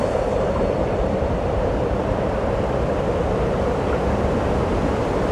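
Steady wind noise buffeting an action camera's microphone while parasailing high above the water, a low, even rush with no other sound standing out.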